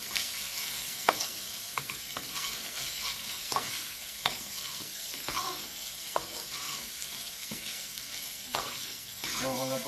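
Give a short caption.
Fried rice sizzling in a stainless steel frying pan while a spatula stirs it, with a steady hiss and scattered clicks and scrapes of the spatula against the pan.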